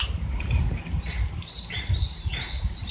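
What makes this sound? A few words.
kitten eating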